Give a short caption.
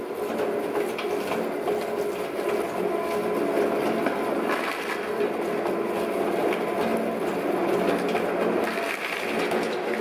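Small electric plastic shredder running: a steady motor hum under continuous irregular crunching and cracking as its blades chew up pieces of plastic.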